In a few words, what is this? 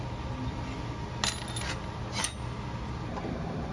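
metal tools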